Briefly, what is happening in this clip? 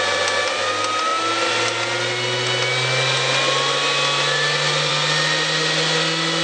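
Small dishwasher pump motor driven from a VFD.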